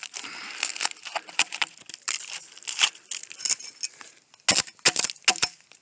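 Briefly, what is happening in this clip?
Dry, rotten wood of a downed tree being torn apart by hand: splinters snapping and cracking in quick irregular bursts.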